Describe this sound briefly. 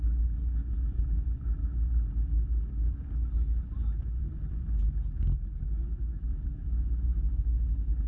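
ATV engine running steadily as the machine rides along a grassy trail, recorded close up from a camera mounted on the quad, with a heavy low rumble.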